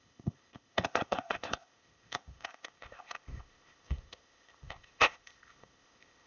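Scattered clicks and clacks from handling a plastic toy with a hinged, toothed mouth: a quick run of clicks about a second in and one sharp, louder click about five seconds in.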